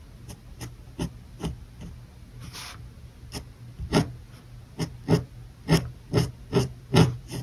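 Dip pen nib scratching on paper in a series of short strokes, a few spaced ones at first, then a quicker, louder run of about two a second over the second half.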